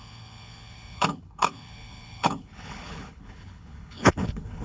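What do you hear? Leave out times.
Electric bilge pump motor, switched by its Rule float switch, running dry with no water.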